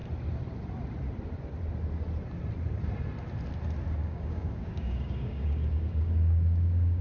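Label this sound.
traffic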